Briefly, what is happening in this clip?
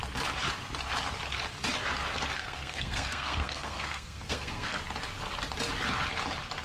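Sò lông cockles being stirred and tossed in a metal wok with a wooden spatula and a metal utensil.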